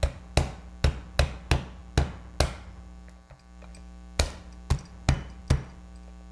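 Metal meat mallet knocking down on snow crab legs on a cutting board, lightly crushing the shells. Eleven sharp knocks, seven in a run, then a pause of nearly two seconds, then four more.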